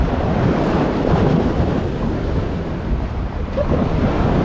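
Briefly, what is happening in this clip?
Wind buffeting the microphone over washing sea waves: a steady rushing noise with a heavy low rumble.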